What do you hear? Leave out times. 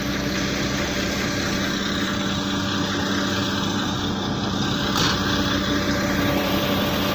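Large truck's diesel engine running steadily at low revs.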